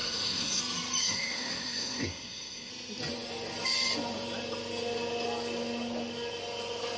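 Cement interlocking brick-making machine running with a steady hum, with several sharp metal knocks and clanks as its mould and lever are worked.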